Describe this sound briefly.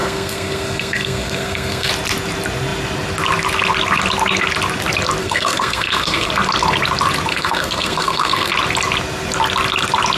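A thin stream of tap water trickling into a bathroom sink where a peach-faced lovebird is bathing, with scattered small splashes and drips over a steady low hum.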